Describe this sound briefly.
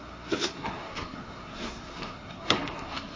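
A metal spoon clinking and scraping in a plastic cereal bowl, with crunchy chewing of Reese's Puffs between spoonfuls. The clicks come irregularly, a few sharp louder ones among softer scrapes.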